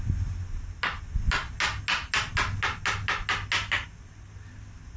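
A quick run of about a dozen sharp hammer blows, roughly four a second, knocking broken dead wood out of an elm bonsai's trunk.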